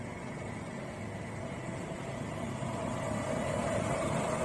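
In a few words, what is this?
diesel locomotive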